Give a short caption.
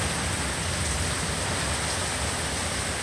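Steady hiss of rain.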